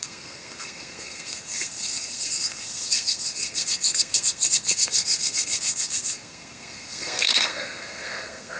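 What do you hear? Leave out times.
Hands rubbing quickly back and forth, rolling modelling clay between the palms into a thin strand, in three spells of rapid strokes.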